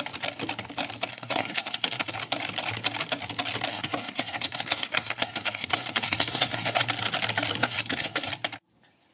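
Wire balloon whisk beating eggs, sugar and oil in a bowl by hand, its wires clicking rapidly against the bowl's sides in a fast, steady rhythm. The clicking stops suddenly about eight and a half seconds in.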